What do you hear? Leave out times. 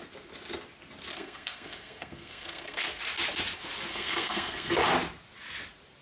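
A puppy gnawing and tugging at a cardboard box.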